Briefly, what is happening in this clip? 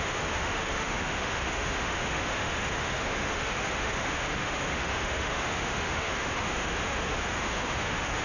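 Steady, even hiss with a low rumble underneath, unchanging throughout, with no distinct animal sounds standing out.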